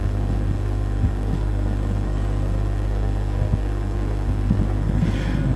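Steady low electrical mains hum with faint room noise and a few soft clicks.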